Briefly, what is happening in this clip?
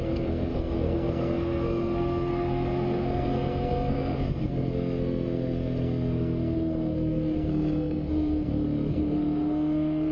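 Ford XY Falcon GT replica's engine heard from inside the cabin under hard driving on a tarmac rally stage.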